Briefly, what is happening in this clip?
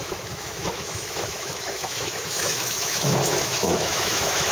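Wind blowing across the microphone over choppy open water, a steady rushing noise.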